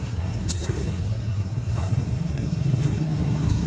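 A steady low motor hum runs throughout, with faint wavering voice-like sounds and a sharp click about a second in.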